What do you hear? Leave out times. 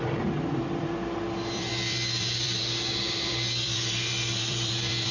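Table saw ripping hard jatoba flooring into strips, its motor running steadily under the cutting noise of the blade in the wood.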